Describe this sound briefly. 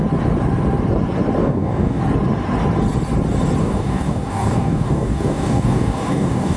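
Wind rushing over the camera microphone and steady road noise from a vehicle riding along an expressway at about 45 to 55 km/h. A few faint steady tones sit under the rumble.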